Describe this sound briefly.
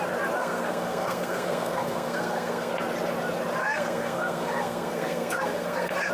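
A large flock of snow geese calling as they come in to land on a feeding field: a continuous chorus of many overlapping short, high honks.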